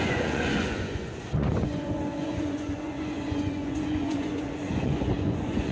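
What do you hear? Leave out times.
Electric locomotive's air horn sounding long steady blasts as a passenger train approaches and passes at speed.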